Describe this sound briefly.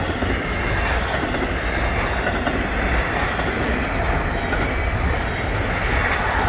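Norfolk Southern double-stack intermodal freight train passing at speed: a steady rumble of the well cars' wheels on the rails, unbroken throughout.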